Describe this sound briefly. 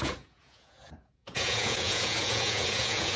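Toy remote-control car's small electric drive motors and gearboxes whirring in stop-start bursts as its wheels are run.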